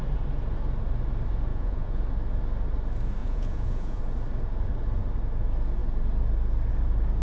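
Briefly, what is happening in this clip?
Car being driven on city streets.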